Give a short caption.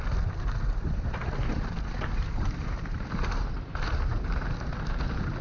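Wind buffeting the camera microphone and the tyres of a Merida enduro mountain bike rolling over a dirt trail make a loud, steady low rumble. Frequent short clacks and rattles come from the bike jolting over bumps and roots.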